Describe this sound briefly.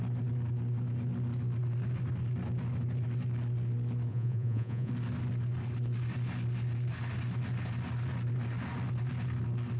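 Sustained electric arc from a short-circuit in a 110 kV substation power transformer.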